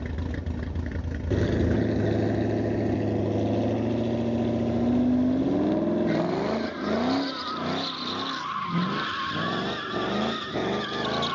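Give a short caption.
Chevrolet Camaro with a cammed LS V8 doing burnout donuts. The engine runs steadily.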